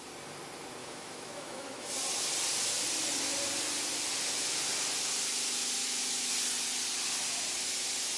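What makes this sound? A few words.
moulding press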